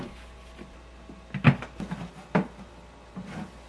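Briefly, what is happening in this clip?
Household bread maker being wiped down with a cloth: soft rubbing with a few sharp knocks and clicks from its lid and body being handled.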